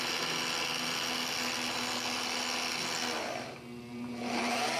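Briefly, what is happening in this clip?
VEVOR 8850E magnetic drill press motor running steadily at low speed, driving a 3/8-16 tap into a steel plate.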